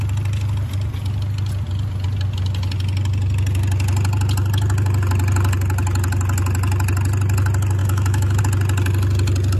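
An engine running steadily with a fast, even firing rhythm, growing a little louder about three and a half seconds in.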